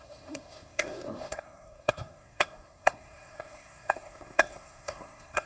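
A utensil scraping and knocking in a cast iron skillet, about two strokes a second, stirring ground sausage that is sizzling as it browns.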